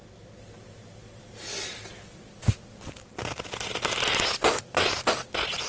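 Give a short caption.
Mechanical pencil loaded with squeaky lead scribbling back and forth on lined notebook paper, a scratchy squeaking with each stroke, picked up by a microphone lying on the page.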